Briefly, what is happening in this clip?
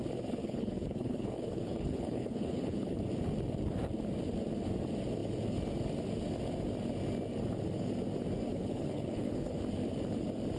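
CH-53E Super Stallion heavy-lift helicopter hovering directly overhead: loud, steady rotor and engine noise with the rush of its downwash, heard from right beneath the aircraft.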